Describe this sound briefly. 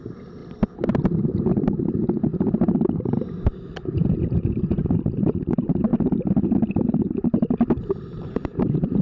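Underwater noise heard through a camera housing: a scuba diver's exhaled regulator bubbles rumbling and crackling in long bursts.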